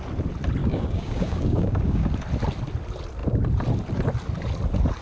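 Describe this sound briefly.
Wind buffeting the microphone on a sea kayak, a loud rumbling noise, with irregular short splashes of water against the boat.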